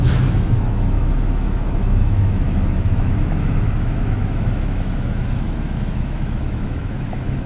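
Steady low rumbling background noise with a fainter hiss above it, even throughout.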